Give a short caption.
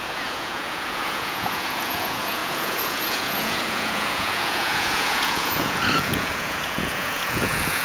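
Steady city street traffic noise heard from a moving bicycle.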